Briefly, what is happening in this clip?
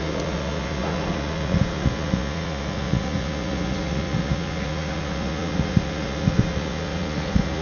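Steady electrical mains hum made of many even tones, with a few faint, scattered knocks and indistinct sounds over it.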